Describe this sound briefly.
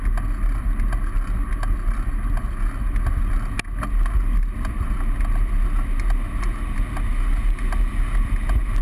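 Steady wind rumble on the microphone of a bicycle-mounted camera while riding, mixed with the noise of road traffic in a road tunnel.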